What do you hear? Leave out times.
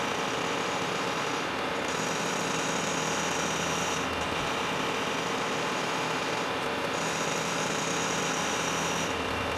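Milling machine cutting aluminium with an end mill: the spindle and cut run steadily.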